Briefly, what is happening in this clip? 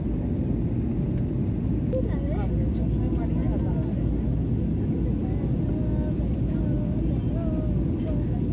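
Steady jet airliner cabin noise heard from a window seat on descent: a loud, even low rush of air and engines, with faint voices murmuring under it.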